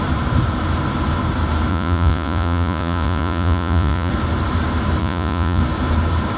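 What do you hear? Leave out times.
Steady cabin noise of a jet airliner taxiing on the ground: the engines running at idle with a constant whine over a low rumble.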